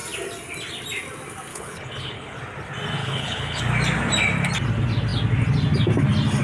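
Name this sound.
pouring water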